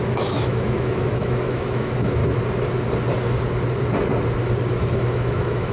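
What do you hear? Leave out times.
Running noise inside a passenger car of an express electric train: a steady rumble of wheels on rail and motor hum.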